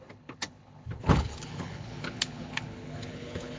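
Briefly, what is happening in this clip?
Inside a car: a few light clicks.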